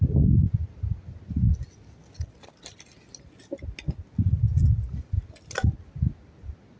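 Dry wooden kindling sticks clicking and clacking against each other as they are handled and laid on a small fire, with a sharp clack a little before the end. Low, uneven rumbles come and go underneath.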